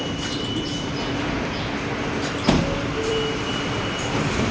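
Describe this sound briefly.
An R143 subway train coming to a stop.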